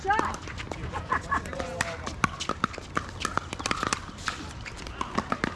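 Pickleball paddles striking the hard plastic ball: many sharp, irregular pops from this court and the neighbouring courts, with voices of players in the background.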